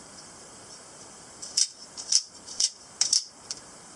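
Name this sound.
spring knife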